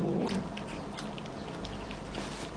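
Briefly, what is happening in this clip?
A cat making a string of wavering, growly murmurs while it eats.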